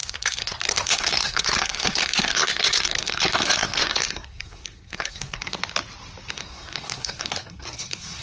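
Clear plastic packaging bag crinkling under the hands, densely for about the first four seconds as it is handled and pressed flat, then in fainter, scattered crinkles.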